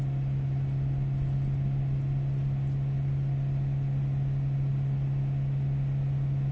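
Hyundai i10's engine running and its heater blower on high, heard inside the cabin as a steady hum.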